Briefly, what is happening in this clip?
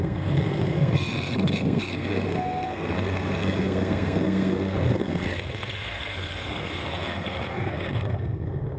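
Aircraft noise at the open jump door.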